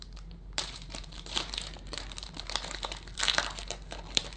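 Foil wrapper of a baseball card pack crinkling and tearing as it is pulled open by hand, starting about a second in, with the loudest crackle a little past the middle.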